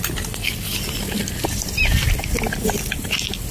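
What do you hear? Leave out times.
Scattered sharp clicks and crackles from a small wood fire burning under a cooking pot, mixed with a metal ladle stirring in the pot.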